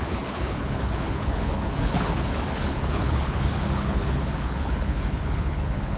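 Wind buffeting the phone's microphone as a steady, flickering low rumble, over the faint hum of city traffic.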